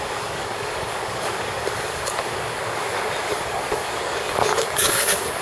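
Steady outdoor background noise, with a few footsteps on a gravel path near the end.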